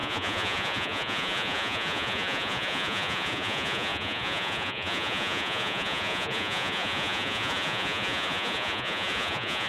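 Loud, steady static-like noise with no clear tones, beat or words.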